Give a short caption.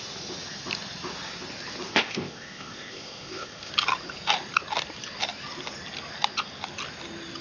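Close-up mouth sounds of gnawing meat off a grilled pork rib bone: irregular wet chewing, smacking and tearing clicks.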